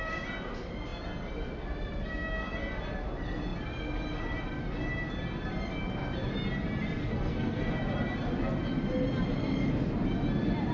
Les Halles, Paris, France - Chatelet - Les Halles RER station, Waiting RER A
France, Paris, Chatelet - Les Halles, RER station, RER A, train, binaural